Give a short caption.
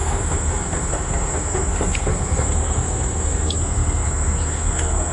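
Insects droning steadily in a continuous high-pitched whine, with a faster pulsing trill joining above it now and then, and a few scattered light knocks.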